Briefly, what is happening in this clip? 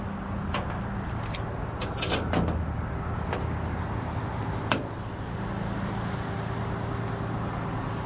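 Rollback tow truck's diesel engine running steadily at idle.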